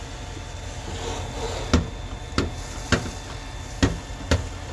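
Five sharp, hard strikes on the burning minivan, irregularly about half a second to a second apart, starting about two seconds in: a firefighter hitting the van with a hand tool.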